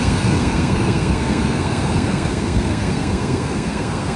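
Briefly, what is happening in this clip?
Heavy surf breaking on a sandy beach, mixed with strong wind buffeting the microphone.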